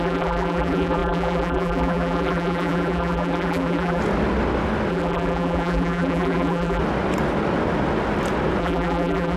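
Steady rushing background noise, with faint small clicks here and there from fingers working rice on a metal plate.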